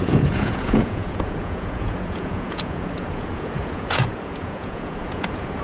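River water washing along a kayak's hull as it drifts, with a few light drips or taps and one sharper knock about four seconds in.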